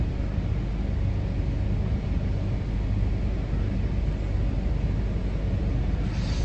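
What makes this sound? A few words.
metro train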